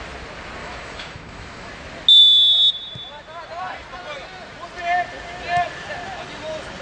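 Referee's whistle, one short shrill blast about two seconds in, signalling the kick-off; players' shouts follow.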